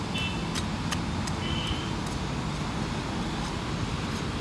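Steady hum of road traffic, with a few sharp ticks of a hand hoe (khurpi) chopping into hard, dry soil.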